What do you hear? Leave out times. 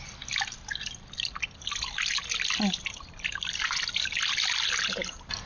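Water poured over small whole fish in a steel bowl as hands rub and rinse them, splashing and dripping.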